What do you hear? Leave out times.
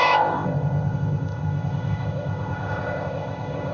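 A WDP4D diesel locomotive sounds its horn.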